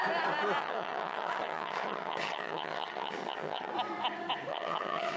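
Audience laughter breaking out suddenly as a puff of powder bursts over a performer's head, settling after a couple of seconds into a rhythmic ha-ha-ha of about four pulses a second.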